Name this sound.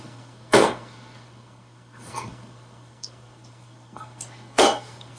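hand slap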